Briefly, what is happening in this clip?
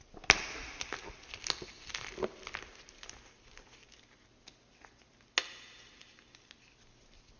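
Dry blocks of gym chalk crunched and crumbled by hand, crackling irregularly, with a few louder snaps as pieces break off and crumbs falling into wet chalk paste.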